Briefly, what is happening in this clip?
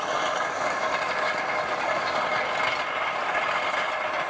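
Horse-drawn steel ridged roller-packer (cultipacker) rolling over fresh crusher-run gravel, its cast rings rattling and clanking steadily with a metallic ring.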